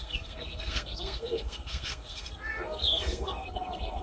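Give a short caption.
Chicks peeping: many short, high, falling chirps in quick succession, with a few lower clucking calls from the mother hen among them.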